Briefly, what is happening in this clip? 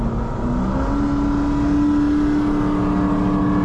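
Supercharged Chevy SS's V8 engine heard from inside the cabin while driving.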